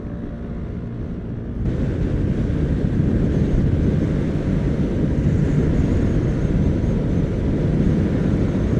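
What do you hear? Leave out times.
Riding a motor scooter at road speed: wind rushing over the camera microphone, with engine and tyre noise underneath.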